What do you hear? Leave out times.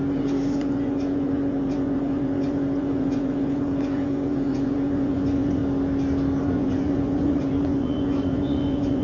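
A steady, unbroken hum at one pitch, with a few faint light clicks scattered through it.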